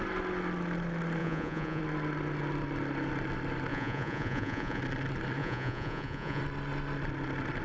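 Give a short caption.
2003 Yamaha R1's 998 cc inline-four engine running hard on track, with a steady rush of wind.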